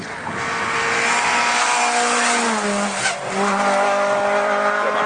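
Rally car engine at high revs with tyre and gravel hiss, growing louder over the first second. About three seconds in the engine note drops with a brief dip and a click, then a rally engine holds steady at high revs.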